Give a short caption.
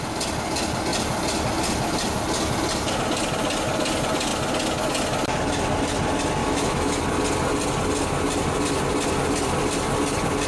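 Class 25 diesel-electric locomotive's Sulzer six-cylinder diesel engine running, a steady rapid pulsing throb.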